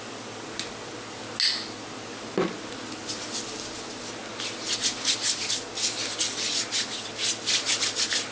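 Two sharp clicks from a small plastic lotion bottle with a flip-top cap, then hands rubbing lotion together in quick, soft, repeated strokes for about five seconds.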